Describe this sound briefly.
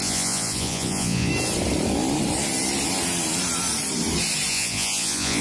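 Dirt-track racing motorcycles revving hard. The engine pitch climbs and falls again and again as the bikes accelerate, shift and pass.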